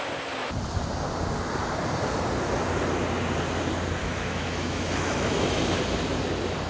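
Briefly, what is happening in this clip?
Ocean surf breaking on a sandy beach.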